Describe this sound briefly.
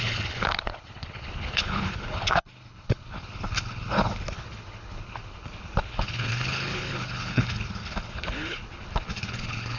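ATV engine running at low speed as the machine crawls over a rocky trail, with sharp knocks and rattles as it jolts over rocks.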